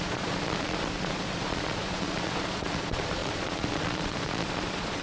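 Old film soundtrack noise: a steady hiss with a faint low hum and scattered clicks, one louder pop about three seconds in.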